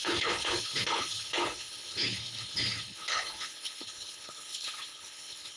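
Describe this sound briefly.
Masala egg bhurji sizzling in a steel pan while a metal spatula stirs it, with frequent scrapes and taps of the spatula against the pan.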